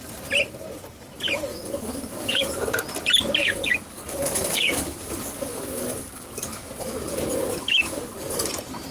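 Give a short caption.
A flock of budgerigars chattering and chirping in many short, high calls: the courtship and mating chatter of breeding budgies.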